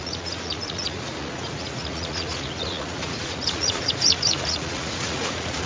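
Wild birds chirping: rapid series of short, high, falling chirps, a first flurry at the start and a louder, denser flurry about four seconds in, over a steady low hum.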